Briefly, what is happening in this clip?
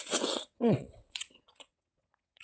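Close-up mouth sounds of a person eating rice and curry by hand: wet chewing and crunching in irregular bursts.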